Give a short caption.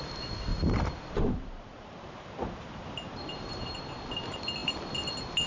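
A small metal bell tinkling in short repeated rings over a longer held ring.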